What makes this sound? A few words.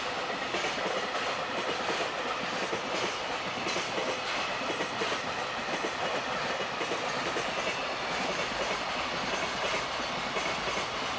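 freight train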